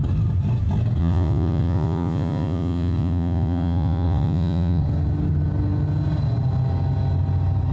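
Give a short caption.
Loud, deep exhaust rumble of classic muscle cars, with engines revved up in rising surges as the cars accelerate away.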